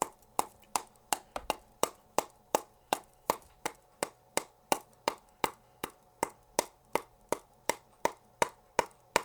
Sound effects > Objects / House appliances
TOYMisc-Blue Snowball Microphone, CU Paddleball, Being Played Nicholas Judy TDC
Someone playing with a paddleball.
Blue-brand, Blue-Snowball, foley, paddleball, play